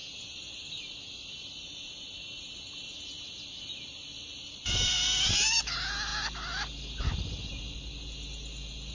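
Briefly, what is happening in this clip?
Long-tailed shrike nestlings give shrill, wavering begging calls in two bursts while being fed.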